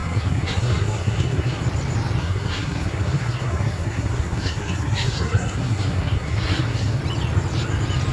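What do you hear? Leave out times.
Background room tone: a steady low hum with faint, scattered short chirps and ticks.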